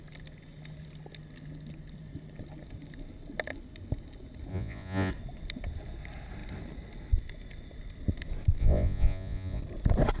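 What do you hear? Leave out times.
Underwater sound picked up by a camera in a waterproof housing: muffled water movement with scattered sharp knocks and clicks.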